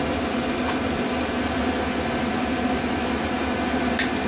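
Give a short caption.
A 220 V DC electric motor driving a treadle fret saw's top arm through a motorcycle drive chain, running with a steady, even hum.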